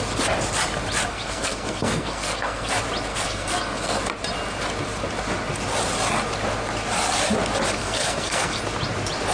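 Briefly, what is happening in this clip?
Coconut husk being cut and shaved by hand with a blade.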